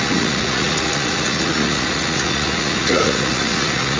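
Steady room noise with a low hum, and a brief faint voice about three seconds in.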